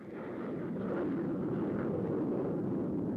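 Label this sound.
aircraft engine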